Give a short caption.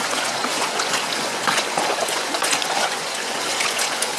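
A shallow stream running steadily, with water sloshing and splashing as a ridged plastic gold pan is swirled and dipped in a larger water-filled pan during gold panning.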